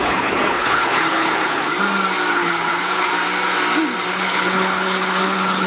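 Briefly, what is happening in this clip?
Countertop blender running, blending a thick mango and lime pie filling.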